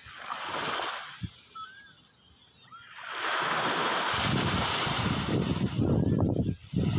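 Small waves breaking on a sandy beach and washing up the shore: a soft hiss of foam about a second in, a lull, then a louder wave breaking about three and a half seconds in, its rush of surf lasting several seconds. Low gusts of wind rumble on the microphone during the louder stretch.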